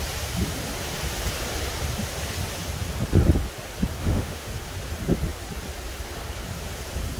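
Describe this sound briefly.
Gusty hurricane wind blowing through trees.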